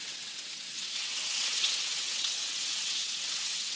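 Butter sizzling and foaming as it melts in hot beef tallow in a cast-iron skillet, a steady frying hiss that grows louder about a second in.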